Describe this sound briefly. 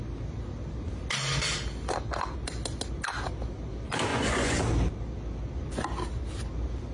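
Close-up handling of a small cream jar and its screw lid.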